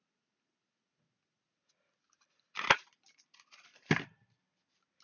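A hand-held oval paper punch clunks sharply as it is pressed through cardstock, about two and a half seconds in. Some light paper rustles and clicks follow, then a second, duller knock about a second later.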